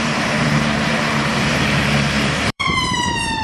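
Steady, loud rotor and engine noise of the Rescue 199 search-and-rescue helicopter. About two and a half seconds in it cuts off abruptly to an emergency vehicle's siren wailing, its pitch slowly falling.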